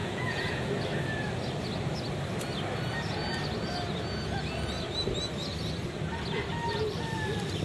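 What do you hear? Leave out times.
Steady wash of breaking ocean surf.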